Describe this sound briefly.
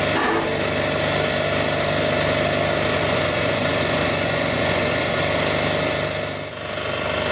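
1941 Hv3 steam locomotive, wood-fired, running close by with a steady mechanical hiss and chuff mixed with a steady hum.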